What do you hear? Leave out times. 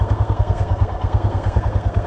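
Royal Enfield Himalayan's single-cylinder engine running at low revs, each firing pulse distinct.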